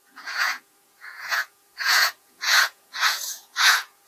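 Steel measuring tape inside an opened tape-measure case, turned round on its reel by hand: a short scraping hiss with each turn, about two a second.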